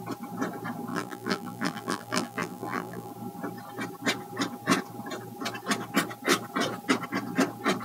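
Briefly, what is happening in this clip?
Quick, faint, irregular scratchy strokes of a bristle brush working oil paint across a canvas, with a faint steady tone underneath.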